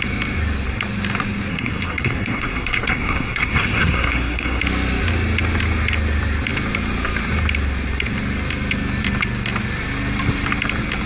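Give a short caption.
Quad (ATV) engine running at low speed.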